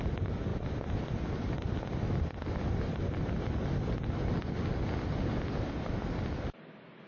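Loud wind noise on the microphone, a steady rush strongest in the low end. It cuts off suddenly near the end, leaving a much quieter hiss.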